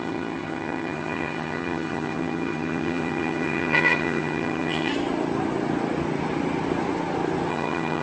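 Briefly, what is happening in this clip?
Vehicle horns giving short toots.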